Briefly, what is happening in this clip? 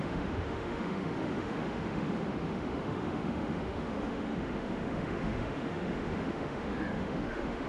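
Atlantic surf washing up a sandy beach: a steady rushing noise that swells and eases slightly, with some wind on the microphone.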